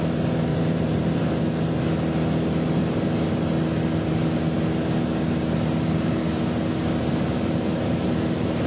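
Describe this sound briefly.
Steady aircraft engine drone heard inside the cabin in cruise.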